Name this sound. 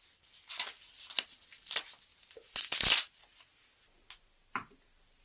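workshop tools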